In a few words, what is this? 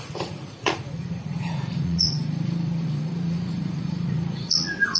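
bird chirps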